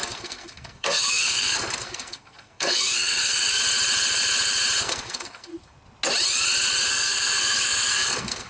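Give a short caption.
New Briggs & Stratton Intek V-twin OHV engine on a riding mower being cranked by its electric starter in about five short bursts while the fuel pump fills the dry carburetor with gas.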